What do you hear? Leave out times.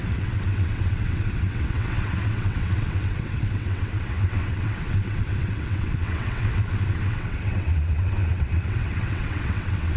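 Kawasaki KLR650's single-cylinder four-stroke engine running steadily at road speed, mixed with wind and road noise.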